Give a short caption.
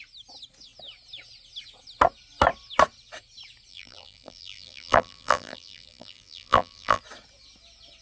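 Sharp knocks, first in short groups of two to four with pauses between.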